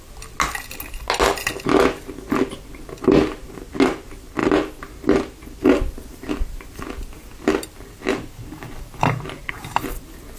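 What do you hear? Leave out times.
Dry lumps of edible clay being bitten and chewed close to the microphone: a run of crisp, short crunches.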